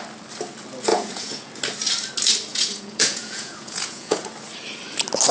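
Scattered clicks and knocks of a hard plastic B-daman toy being handled and set down on a cardboard board, with a quick cluster of sharper clicks near the end.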